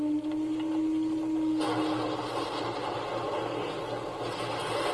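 Documentary soundtrack played through a television speaker: a held low tone for about three seconds, joined a little over one and a half seconds in by a steady rushing noise that carries on to the end.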